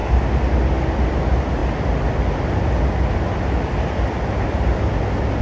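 Steady rumbling noise with an even hiss, with no bird calls standing out.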